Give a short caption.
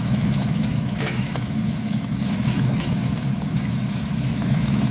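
Food sizzling on a flat iron griddle while a metal spatula scrapes and clicks against the plate, turning and pushing the pieces. A steady low hum runs underneath.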